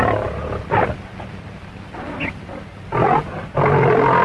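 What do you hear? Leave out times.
Lion roaring and snarling over and over, as in a fight, on an old film soundtrack.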